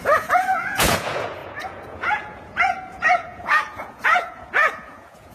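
Hunting dog barking in a run of about nine short, high yelps while on a wild boar, with one loud sharp bang about half a second in.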